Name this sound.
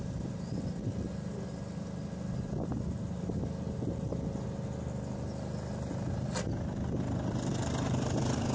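truck engine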